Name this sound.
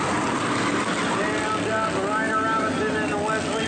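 race cars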